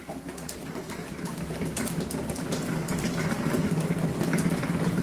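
Upright cat exercise wheel spinning as a kitten runs inside it: a steady rolling rumble with scattered clicks that grows louder throughout.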